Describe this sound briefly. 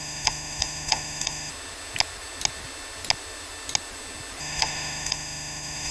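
Computer mouse clicking at an irregular pace, about fifteen sharp clicks, over a faint steady hiss.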